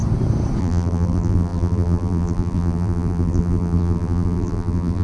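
Steady low outdoor rumble, with short, faint, high chirps falling in pitch that repeat about once a second.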